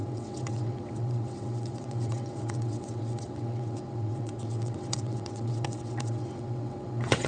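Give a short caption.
Hands squishing and kneading raw ground beef meatball mixture in a stainless steel bowl.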